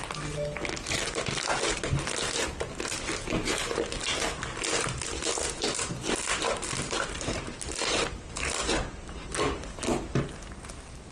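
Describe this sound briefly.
Glitter slime being stretched, folded and kneaded by hand: a run of soft, sticky crackles and clicks as it pulls apart and presses together.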